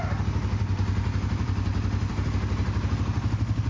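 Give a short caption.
Suzuki Raider 150 Fi's single-cylinder four-stroke engine idling steadily just after starting.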